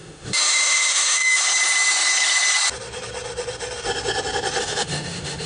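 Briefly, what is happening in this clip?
Fine steel wool scrubbing the lead-free solder seams of a stained glass box, stripping off a dark copper patina and flux residue.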